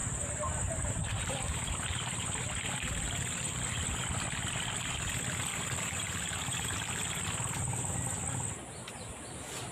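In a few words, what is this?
insect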